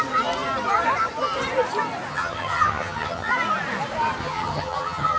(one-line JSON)
{"title": "Smochowice, Poznan, at Kierskie lake - beach", "date": "2013-07-21 16:17:00", "description": "people relaxing on a small beach enjoying their time at lake in a scorching sun.", "latitude": "52.44", "longitude": "16.80", "altitude": "77", "timezone": "Europe/Warsaw"}